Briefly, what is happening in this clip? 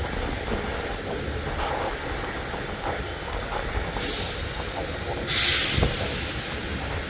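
A train standing at the station gives a steady low rumble.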